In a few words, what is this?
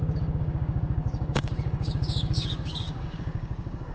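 engine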